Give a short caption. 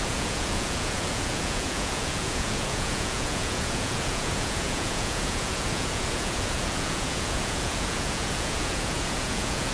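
Steady, unchanging hiss of pink noise spread evenly across the whole range, with no tones, beats or changes.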